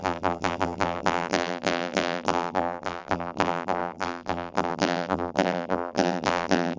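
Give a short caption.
Flamenco footwork with a cane: shoes and cane striking the floor in a fast, rhythmic run of sharp taps, with a couple of brief pauses.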